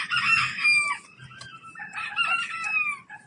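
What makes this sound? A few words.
rooster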